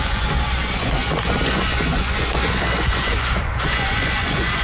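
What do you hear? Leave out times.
Small electric motor and gears of an RC off-road car whining as it drives through wet mud, with creaks and splashing.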